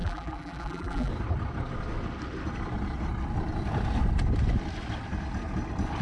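Steady low rumble of wind and boat noise on an open skiff, with a hooked dorado (mahi-mahi) splashing at the surface beside the boat in the second half.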